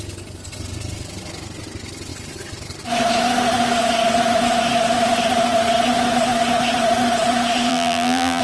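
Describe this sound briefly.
Sandpaper rubbed by hand over a knife's resin handle scales, a dry scratching.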